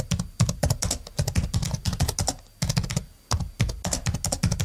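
Typing on a keyboard: quick, irregular keystroke clicks in runs with short pauses between them.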